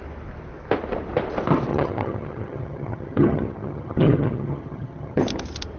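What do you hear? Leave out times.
Fireworks display.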